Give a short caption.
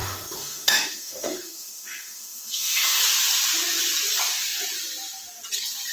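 Metal ladle scraping and knocking against a metal kadhai while stirring frying besan masala.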